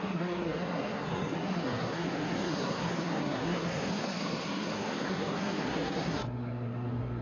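500 Series Shinkansen train moving along a station platform: a loud, steady rushing of air and running gear. It cuts off suddenly about six and a half seconds in to a quiet, steady low hum inside a passenger car.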